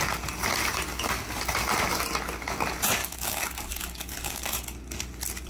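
Foil-lined snack bag crinkling as potato snack sticks are shaken out and clatter into a ceramic bowl, with one sharper clatter about two and a half seconds in. The rustling thins out near the end.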